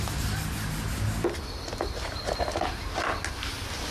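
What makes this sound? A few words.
cat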